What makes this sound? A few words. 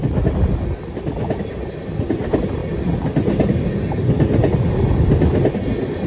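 freight train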